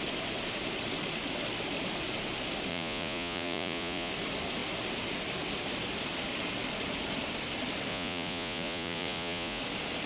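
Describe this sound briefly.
Water from a garden fountain falling and splashing in a steady, unbroken rush.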